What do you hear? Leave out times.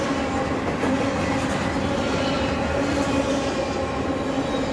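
Double-stack intermodal freight train's well cars rolling past close by: a continuous rumble and rattle of steel wheels on the rails, with a steady pitched hum running through it.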